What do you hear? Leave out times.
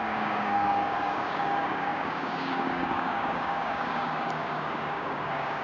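Distant Boeing 757-300 jet engines at takeoff power during the takeoff roll, a steady rushing noise with a faint steady whine, mixed with road traffic passing on a nearby highway.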